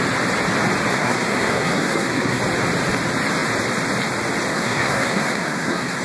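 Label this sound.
rain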